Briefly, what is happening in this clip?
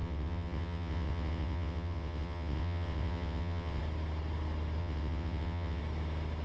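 Single-engine light aircraft's piston engine and propeller running steadily in level flight, a constant low drone heard from inside the cockpit.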